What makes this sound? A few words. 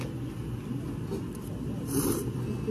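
noodle slurping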